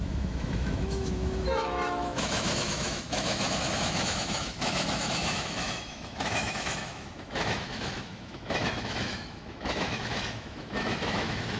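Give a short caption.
Norfolk Southern freight train passing close by.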